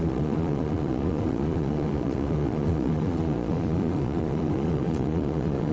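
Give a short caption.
Jet airliner cabin noise at cruise: a steady, even rushing drone of engines and airflow, heaviest in the low range.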